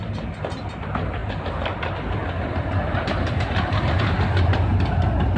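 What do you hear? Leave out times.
Miniature ride-on steam locomotive passing close by, its exhaust chuffing in quick repeated puffs over the rumble of its wheels on the rails.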